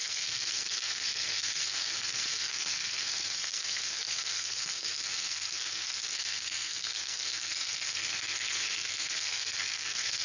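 Chopped onions sizzling in hot oil in a frying pan: a steady crackling hiss.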